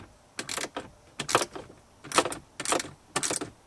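Socket ratchet clicking in short repeated strokes, a little more than one a second, as 8 mm screws are backed out of a plastic body panel.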